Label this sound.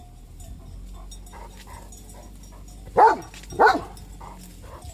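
dog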